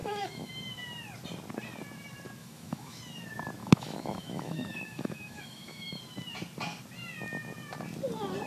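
Kittens meowing through laptop speakers: a steady string of short, high, thin calls that fall in pitch and overlap one another. A single sharp click about four seconds in.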